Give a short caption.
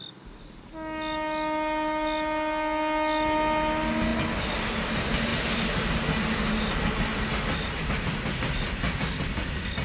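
Crickets chirping over a quiet night background.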